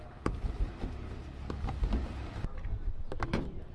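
Busy street noise with a steady low rumble and several sharp clicks and knocks, the loudest pair a little past three seconds in.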